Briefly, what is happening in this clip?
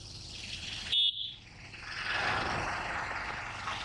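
Motorcycle riding along an open road.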